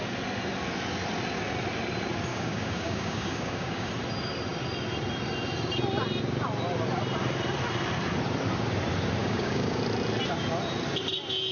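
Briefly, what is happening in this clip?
Busy street traffic of motorbikes and cars running past, with short horn toots and indistinct voices of people nearby.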